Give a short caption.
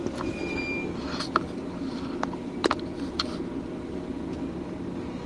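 Inside a JR West 115-series electric motor car standing at a station: a steady low hum from the car's equipment.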